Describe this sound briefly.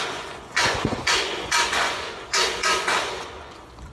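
Steel scaffolding parts clanging against one another during dismantling.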